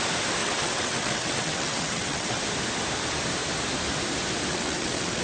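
Small mountain waterfall pouring over rock into a plunge pool, heard close up: a steady, loud rush of falling water.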